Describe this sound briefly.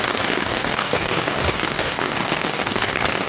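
Rain falling steadily on a tent, a dense patter of many drops hitting the fabric.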